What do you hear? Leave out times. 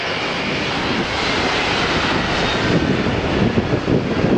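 Lockheed TriStar's three Rolls-Royce RB211 turbofans running on the ground, a loud, steady jet rush as the airliner moves along the runway.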